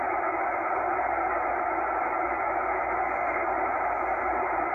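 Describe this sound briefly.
Shortwave band noise from a Tecsun H-501X receiver in upper sideband mode as it is tuned through the 8 MHz band: a steady rushing hiss with the highs cut off, and no station coming through.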